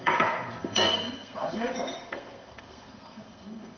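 A mixing bowl knocked against the work table and other kitchenware: two sharp clinks less than a second apart, the second ringing briefly, then a lighter clink.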